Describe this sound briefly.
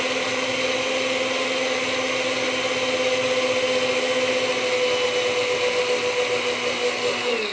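Countertop blender grinding whole coffee beans on its highest setting: the motor runs at a steady pitch.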